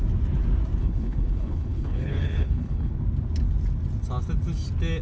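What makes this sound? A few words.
car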